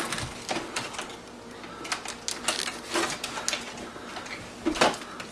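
Scissors snipping through plastic ties and packaging on a toy box: irregular sharp snips and clicks with rustling cardboard and plastic, a few louder snaps near the end.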